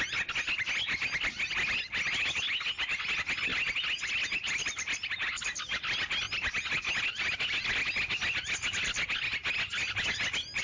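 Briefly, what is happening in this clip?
Bird-lure recording of yellow-vented bulbuls (trucukan): a loud, unbroken chorus of many overlapping chattering calls.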